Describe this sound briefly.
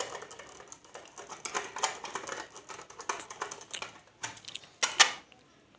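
Irregular clicks, taps and knocks of a fan regulator's casing being handled and opened by hand.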